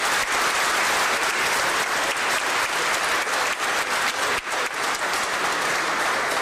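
A large audience applauding: many people clapping at once in a dense, steady patter.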